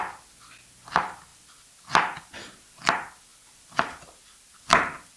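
Kitchen knife slicing a firm log of chocolate cookie dough with chopped hazelnuts. Each cut ends in a sharp knock of the blade on a wooden cutting board: six even cuts, about one a second.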